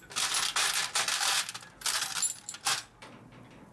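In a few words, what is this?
metal washers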